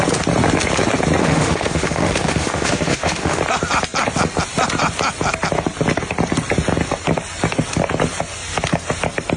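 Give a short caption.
Popcorn kernels popping in hot oil in frying pans.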